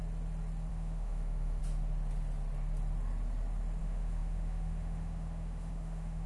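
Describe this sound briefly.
Bus engine idling steadily, heard from inside the cabin while the bus stands still.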